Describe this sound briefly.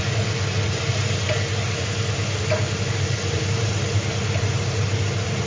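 Food sizzling in oil in a stainless steel sauté pan, with a few light spoon ticks, over a steady low mechanical hum.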